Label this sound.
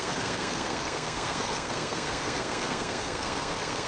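rain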